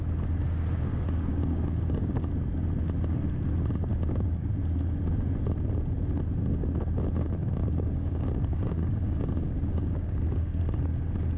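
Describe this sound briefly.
Steady engine and road noise of a vehicle driving at an even pace, a constant low rumble, with some wind noise on the microphone.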